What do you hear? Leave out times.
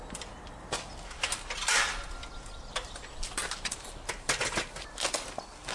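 Clanks and clicks of an aluminium folding ladder being handled and set up, with footsteps on paving.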